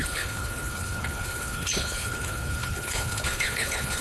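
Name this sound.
songbird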